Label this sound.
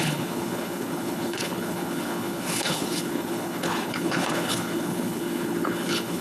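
plastic stick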